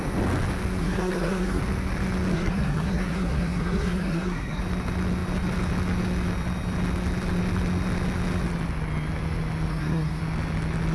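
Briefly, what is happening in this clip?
Multiplex FunCub's electric motor and propeller, recorded close up by the plane's onboard camera: a steady buzzing drone under heavy wind rush on the microphone.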